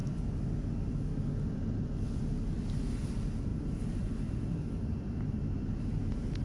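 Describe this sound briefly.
Steady low hum and rumble heard inside a tram's passenger cabin while the tram stands at a stop.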